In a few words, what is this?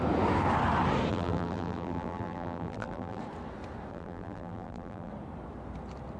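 car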